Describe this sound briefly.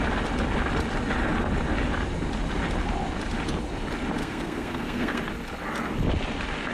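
Wind buffeting the microphone over the noise of a mountain bike descending a rough downhill trail.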